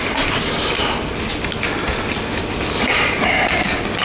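Pizza cutter wheel rolling through a deep-dish pizza, with scattered short clicks and scrapes as the blade cuts the crust and meets the pan.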